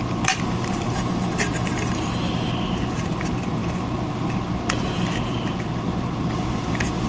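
Small plastic Galoob Action Fleet TIE Fighter toy being handled: one sharp click about half a second in as a plastic part is plugged into place, then a few faint plastic taps over a steady low hum.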